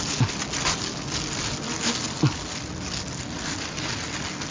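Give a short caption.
A dense, hissing hum from a mass of wild honeybees swarming around their open comb.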